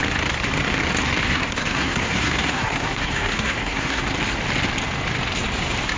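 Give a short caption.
Wheeled suitcases rolling over a concrete road, a steady rattling crackle of many small clicks, with footsteps.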